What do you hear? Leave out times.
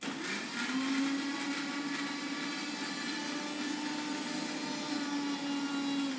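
Electric mixer grinder with a steel jar grinding soaked chana dal into a coarse batter.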